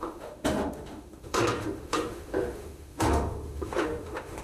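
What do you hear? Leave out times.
A Phillips screwdriver turning screws by hand into a dryer's sheet-metal front and top panels: a run of short scraping strokes with a few sharp metallic knocks.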